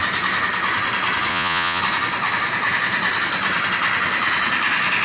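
Sound-decoder steam exhaust chuffs from a model 2-6-6-0 articulated locomotive running on a model layout: a quick, even beat of about five chuffs a second from its small onboard speaker, with no deep low end.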